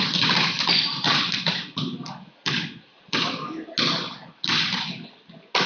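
Basketball being dribbled on a hardwood gym floor: a run of single bounces about every two-thirds of a second, each with an echo in the hall. A low murmur from the stands sits under the first couple of seconds.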